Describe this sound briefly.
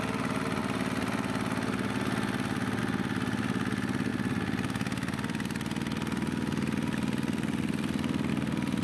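Single-cylinder diesel engine of a two-wheel walking tractor running steadily while pulling a loaded trailer. Its pitch and tone shift abruptly a few times.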